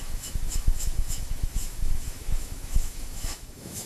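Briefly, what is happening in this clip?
Glaze brush dabbing and stroking wet glaze onto a bisque-fired clay cup: soft scratchy brushing with many light ticks.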